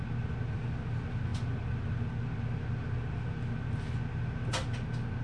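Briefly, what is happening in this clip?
Steady low machine hum with a faint steady high whine, broken a few times by sharp knocks and clunks as an over-the-range microwave is lifted and test-fitted into its cabinet opening.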